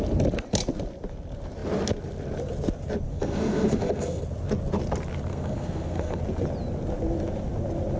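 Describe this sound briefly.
Steady wind buffeting the microphone during a ride.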